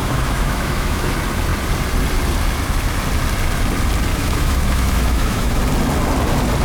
Hidalgo Park, Julián de Obregón, Blvd. Adolfo López Mateos, Industrial, León, Gto., Mexico - Hidalgo Park Fountain
It's a fountain that has a base of about ten meters long by four. There were some people passing by and some cars and buses by the big boulevard where it's located.
I recorded this on Saturday on February 15th, 2020 at 13:57.
I was in front of the fountain for a while, I turned around on my bicycle and stay in front of the fountain a little more time.
I used a Tascam DR-05X with its own microphones and a Tascam WS-11 windshield.
Original Recording:
Type: Stereo
Es una fuente que tiene una base de unos diez metros de largo por cuatro. Había algunas personas que pasaban y algunos automóviles y autobuses por el gran bulevar donde se encuentra.
Grabé esto el sábado 15 de febrero de 2020 a las 13:57.
Estuve frente a la fuente por un tiempo, di la vuelta en mi bicicleta y me quedé un poco más delante de la fuente.
Usé un Tascam DR-05X con sus propios micrófonos y un parabrisas Tascam WS-11.
15 February 2020, 13:57